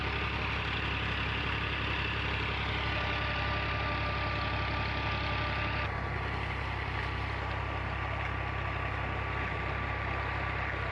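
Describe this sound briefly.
Ghazi tractor's diesel engine running steadily at constant speed, driving a tubewell pump through its shaft, over the rush of water gushing from the outlet pipe into a concrete tank.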